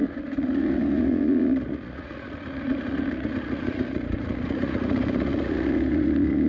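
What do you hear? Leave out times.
Vehicle engine under way, held at steady revs for long stretches with several drops in level as the throttle eases.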